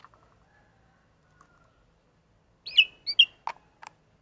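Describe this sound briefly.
Black-collared starling in a cage: a few scattered sharp clicks.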